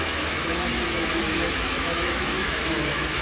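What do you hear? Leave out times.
Steady rushing noise, even throughout, with faint voices underneath.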